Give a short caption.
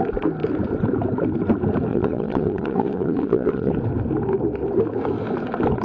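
Underwater ambience picked up by a submerged camera: a steady, muffled water rush with many sharp crackling clicks.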